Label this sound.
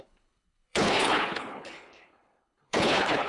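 rifle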